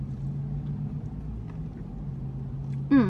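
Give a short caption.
A person biting and chewing a crispy fried chicken wing, with many short crunchy clicks, over a steady low hum.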